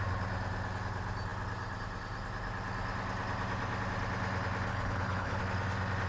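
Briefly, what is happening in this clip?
Bus engine idling with a steady hum.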